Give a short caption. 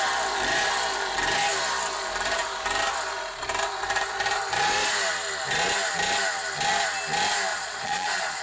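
Motorized bicycle's single-cylinder two-stroke kit engine running loud and being revved over and over, the pitch climbing and falling in quick repeated sweeps.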